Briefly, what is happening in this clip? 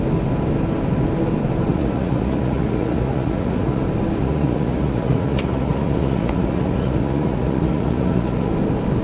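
Airbus A320 cabin noise while taxiing after landing: the engines at idle and the cabin air system make a steady, even hum with a faint constant tone.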